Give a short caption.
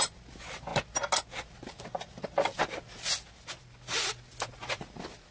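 Dry broomcorn straws rustling and scraping in irregular short strokes as a broom bundle is handled and bound with wire in a broom vise, over a faint steady low hum.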